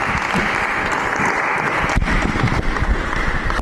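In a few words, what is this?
applause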